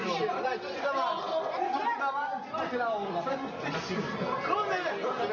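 Several voices talking over one another at once: lively chatter from a group of people.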